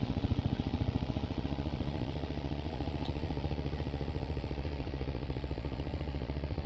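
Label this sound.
boat engine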